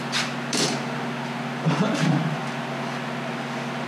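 Objects handled on a wooden workbench: one sharp clack about three quarters of a second in, then a few softer knocks around two seconds, over a steady low hum.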